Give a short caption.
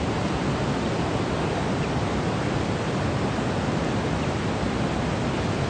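Steady, even rushing noise, heaviest in the low end and unchanging throughout, with a few faint short high chirps.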